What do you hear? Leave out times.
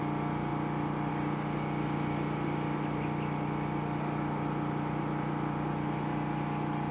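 Electric water pump motor running with a steady hum, still pumping as the tank nears full.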